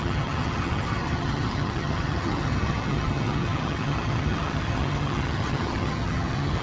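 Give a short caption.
Pen-style rotary tattoo machine running steadily with a continuous motor hum as its needle cartridge works colour into the skin.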